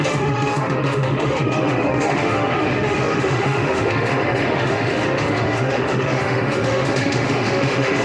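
A group of dhol drums played together in a fast, continuous roll, a dense steady rumble with no separate beats standing out.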